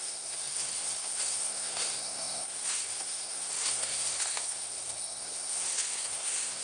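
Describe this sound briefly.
Brush being cut back with loppers: irregular snips, snapping twigs and rustling undergrowth, over a steady high-pitched chorus of insects.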